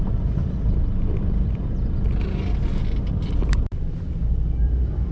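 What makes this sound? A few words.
car engine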